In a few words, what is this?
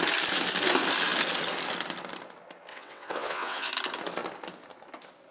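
beads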